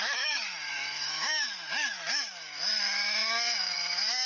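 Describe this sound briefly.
Two-stroke nitro glow engine of a 1:8-scale Carson Specter RC car, revving up and down over and over as it is driven, with quick throttle lifts between the bursts.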